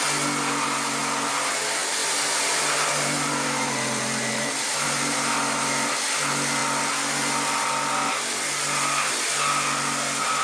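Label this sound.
jigsaw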